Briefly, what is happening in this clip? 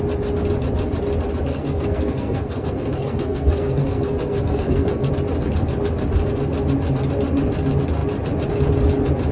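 Pilatus Railway electric cogwheel railcar running at steady speed up the rack track, heard from inside the car: a constant low drone and rumble of motors, wheels and rack gearing, with a single steady whine held at one pitch throughout.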